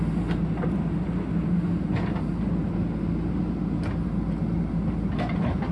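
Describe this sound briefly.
JCB backhoe loader's diesel engine running steadily under working load.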